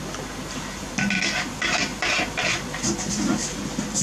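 Handling noise of things on a table: after a quiet first second, a string of light clicks, taps and rubs, about a dozen short strokes.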